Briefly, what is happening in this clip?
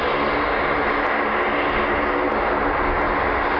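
Lockheed C-130 Hercules's four turboprop engines running as it taxis.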